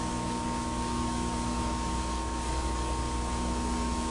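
Steady electrical hum and hiss from playback of a blank stretch of VHS tape: a low buzz with a faint high steady tone over even tape hiss.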